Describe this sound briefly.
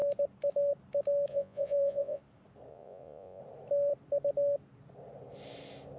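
Morse code (CW) from a QRP ham transceiver on 40 meters, a single tone keyed in dots and dashes.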